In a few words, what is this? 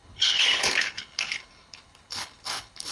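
spray can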